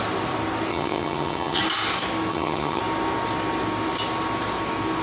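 Metal spoon scraping and clinking against a stainless steel pot while stirring thick dal, with one louder clink about one and a half seconds in and a few lighter taps. Under it runs a steady background hum.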